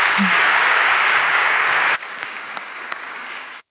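Audience applauding, loud at first, then dropping abruptly to thinner, scattered clapping about two seconds in, and cutting off suddenly near the end.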